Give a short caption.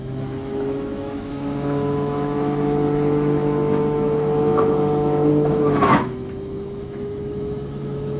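Electric juicer motor running with a steady whine.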